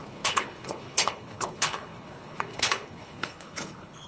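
Gas grill control knobs being turned, giving a series of about eight sharp, irregularly spaced metallic clicks.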